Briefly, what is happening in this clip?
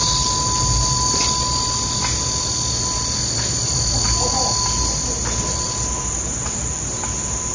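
A steady, high-pitched chorus of summer insects.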